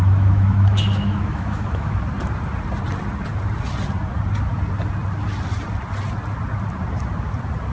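Steady low rumble of outdoor background noise, like road traffic, with a few faint brief clicks.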